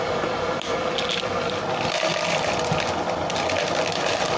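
Dried omena (tiny dried sardines) rattling and rustling against a plastic jar as they are poured into a plastic bowl, with scattered clicks and a louder spell of rustling from about two seconds in. Under it runs the steady sound of an electric kettle heating water.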